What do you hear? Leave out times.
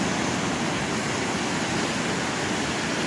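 Ocean surf breaking and washing up the beach, with wind buffeting the microphone.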